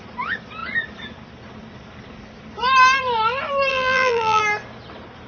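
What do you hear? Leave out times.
Young children's high-pitched squeals at play: a few short rising squeals.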